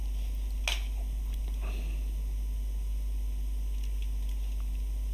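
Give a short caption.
Low steady electrical hum of a quiet recording room.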